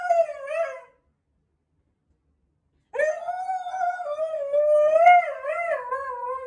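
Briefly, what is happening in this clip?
Dog howling.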